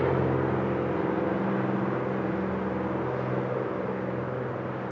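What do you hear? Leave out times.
Cessna 421 twin piston-engine airplane taking off, heard from a distance: its engines and propellers drone steadily and fade as the plane moves away.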